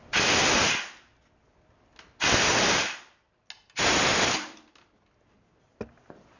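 Compressed-air blow gun giving three short blasts, each under a second, blowing dirt out of the glow plug wells of a diesel engine to clean them before the glow plugs are removed. A single small click follows near the end.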